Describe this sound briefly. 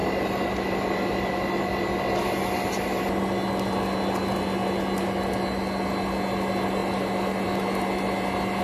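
Steady machine hum at an unchanging pitch, with a few faint clicks as the cracked, frozen cover glass of a Samsung Galaxy S7 edge is pried away from its screen.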